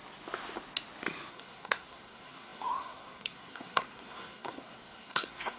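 A baby being spoon-fed puree: scattered wet mouth clicks and lip smacks, with one short whiny vocal sound that rises and falls about two and a half seconds in.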